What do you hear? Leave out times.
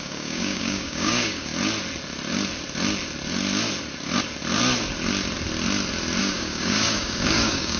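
RC model plane's Super Magnum XL four-stroke glow engine and propeller running on the ground. It runs steadily.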